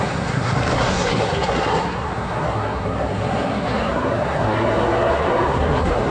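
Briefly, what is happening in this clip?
Diesel freight locomotives out of sight working hard under heavy throttle: a steady engine drone with a low hum, its note shifting a couple of times.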